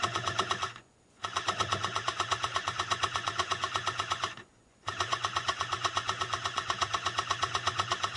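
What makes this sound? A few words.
airsoft gun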